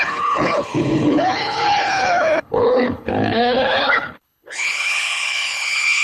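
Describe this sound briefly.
Domestic pigs grunting and squealing.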